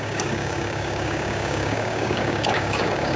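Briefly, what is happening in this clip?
Yanmar B7 mini excavator's diesel engine running steadily at working speed while the bucket digs into stony soil and roots, with bursts of clattering and scraping from the bucket.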